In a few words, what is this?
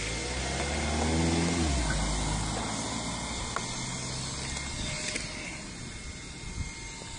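car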